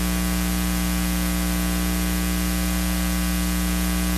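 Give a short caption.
Steady electrical hum with a stack of overtones under an even hiss; no other sound.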